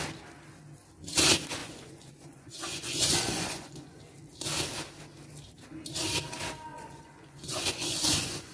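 A hand mixing and squeezing crumbly maida-and-hot-milk parotta dough in a bowl: a rough scrunching, squishing sound about six times, one every second and a half or so.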